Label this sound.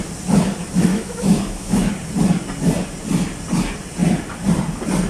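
steam locomotive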